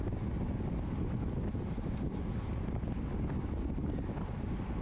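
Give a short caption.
Wind buffeting a bike-mounted camera's microphone while the bike rides at race speed: a loud, steady, low rumble with no breaks.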